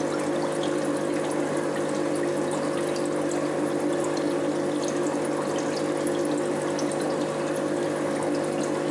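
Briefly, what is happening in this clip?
Aquarium filter running: water trickling and bubbling steadily with small pops, over a steady low motor hum.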